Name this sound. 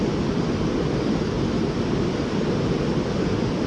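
stream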